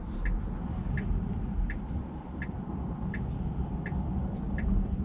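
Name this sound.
turn signal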